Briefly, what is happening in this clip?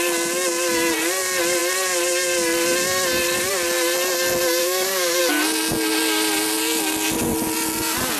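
Small petrol lawn-care engine running at high revs while cutting, its pitch wavering as the load changes.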